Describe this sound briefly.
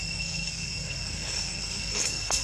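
Steady high-pitched insect drone in the forest, holding two even tones throughout, over a low rumble.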